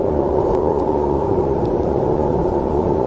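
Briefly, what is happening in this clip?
Snowstorm wind blowing steadily: an even, low rush of noise with a faint held tone running through it.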